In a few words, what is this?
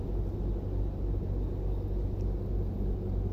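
ferry engine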